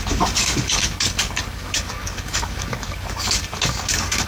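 Mini Rex rabbit chewing fresh Italian parsley: a quick run of crisp crunches, several a second, the loudest a little before the end.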